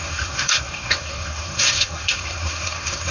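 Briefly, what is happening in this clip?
Scrubbing and swishing water inside a toilet bowl, over a steady low hum, with scattered sharp knocks against the porcelain.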